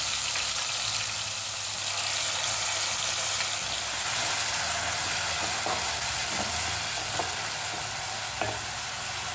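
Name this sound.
frying onions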